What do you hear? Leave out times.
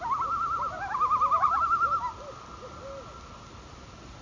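Common loon tremolo calls.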